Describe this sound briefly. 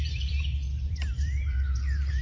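Many songbirds chirping and singing at once, a dense chorus of quick, gliding chirps, over a steady low rumble.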